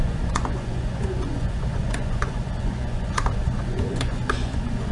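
Computer mouse clicking several times at irregular intervals while objects are selected, over a steady low hum.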